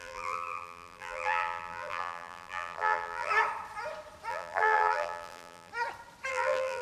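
Hunting hounds baying on a deer's scent trail: a string of drawn-out, pitched bays, one about every half second, some overlapping.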